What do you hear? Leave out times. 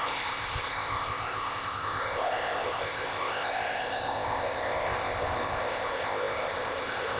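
Handheld hair dryer running steadily with an even blowing noise and a low hum, used to blow wet acrylic paint outward across the canvas in a Dutch pour.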